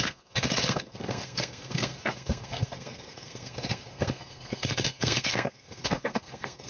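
Large kitchen knife chopping through a milkfish's head and backbone on a plastic cutting board. Sharp knocks and scrapes come in irregular groups, with the densest run about four and a half seconds in.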